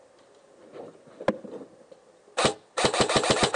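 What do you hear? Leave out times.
Airsoft electric rifle firing on full auto.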